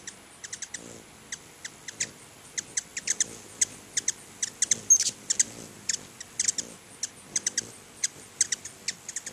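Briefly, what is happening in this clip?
Ruby-throated hummingbirds chipping.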